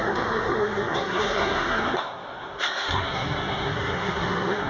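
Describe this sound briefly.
Ice hockey rink ambience: steady arena noise with a few sharp clacks of sticks and puck.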